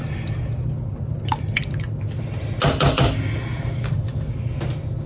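Silicone spatula stirring thick soup in a ceramic slow-cooker crock, with soft wet squishing, then three quick sharp taps of the spatula on the crock about two and a half seconds in.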